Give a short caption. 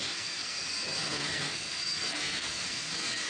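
Power drill running in a steady whine that dips in pitch and recovers several times.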